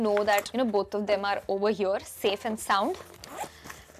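A zipper on a small fabric pouch being pulled open, under a woman's talking.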